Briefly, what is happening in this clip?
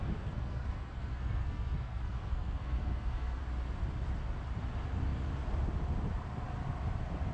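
Car driving slowly through city streets: a steady low rumble of road and engine noise, with wind buffeting the camera's microphone.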